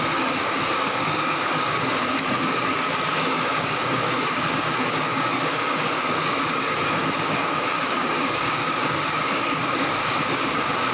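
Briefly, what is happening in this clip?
Heavy engine running steadily with a constant high whine, from the crane lifting a bundle of steel plates.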